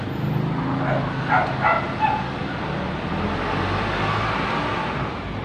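Steady low rumble of outdoor traffic, with a few short dog barks about one to two seconds in.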